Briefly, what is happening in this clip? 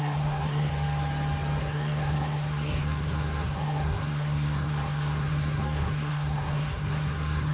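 Motorboat engine running steadily at speed over the rush of its churning wake.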